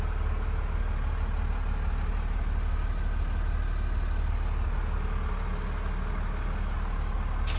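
A motorhome's engine idling steadily, heard from inside the cab, a low even rumble. A brief hiss joins it just before the end.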